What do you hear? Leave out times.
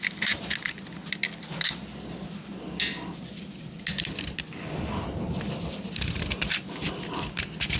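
Fabric being handled and rustled, with scattered sharp clicks and taps as clear plastic clips are pressed onto its edges to hold two pieces together.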